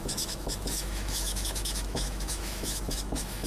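Marker pen writing on paper: a run of short scratchy strokes, with a faint steady low hum underneath.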